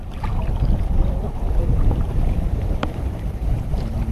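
Wind buffeting the microphone over choppy sea, a fluctuating low rumble. A single sharp click comes about three seconds in.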